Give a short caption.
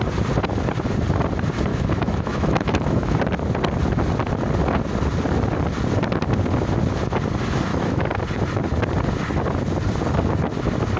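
Steady wind rush and road noise from a moving vehicle, with wind buffeting the microphone.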